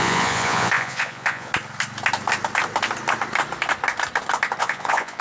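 A small group of people clapping by hand, sharp irregular claps several a second, starting about a second in after a steady murmur of noise.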